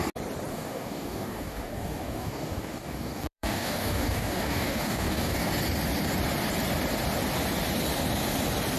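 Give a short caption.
Sea waves breaking and washing over a rocky shore, with wind buffeting the microphone.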